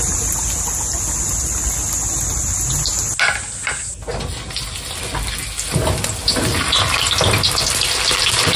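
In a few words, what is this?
rooster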